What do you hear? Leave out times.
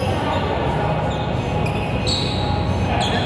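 Volleyball being struck during a rally: a few sharp slaps of hands and arms on the ball, echoing in a large gym hall over a steady low hum.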